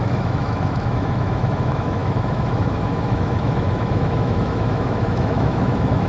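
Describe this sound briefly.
Motorcycle engine running steadily at low revs, a continuous low rumble, with a faint steady high tone over it.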